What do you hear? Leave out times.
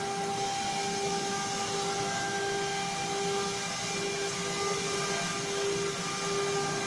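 Stone CNC router's spindle running at a steady speed while the head travels along the gantry: a steady whine over a hiss.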